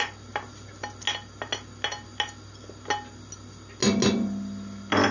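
Wooden spoon scraping and tapping chopped onion off a ceramic plate into a stainless-steel pot, a run of light clicks. About four seconds in, a louder knock sets the pot ringing briefly, and another knock follows near the end.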